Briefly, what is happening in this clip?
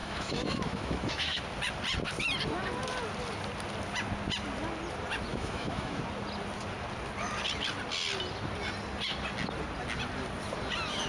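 Gulls calling repeatedly in short harsh cries over a steady rush of wind and water.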